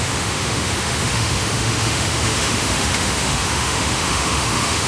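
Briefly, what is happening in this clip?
Heavy rain falling steadily: an even hiss with a low rumble underneath.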